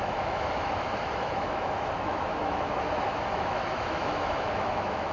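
Tobu 100 series 'Spacia' electric train approaching slowly on a curve, with a steady, even rolling noise of its wheels on the rails.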